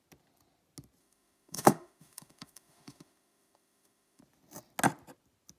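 Scissors working at the edge of a jersey trading card: scattered small clicks and scrapes of the blade against the card, with two louder sharp clacks about two seconds in and about five seconds in.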